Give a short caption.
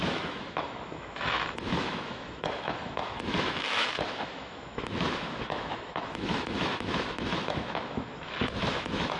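Fireworks going off in a near-continuous barrage of bangs and pops, many overlapping.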